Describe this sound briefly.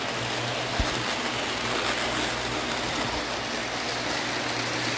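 O gauge model passenger train running on Lionel track: a steady whir of motors and wheels with a low hum underneath, swelling and easing gently as the cars pass close.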